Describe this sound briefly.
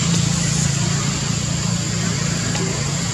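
Steady outdoor background noise: a low, engine-like hum under an even high hiss, with no distinct sound standing out.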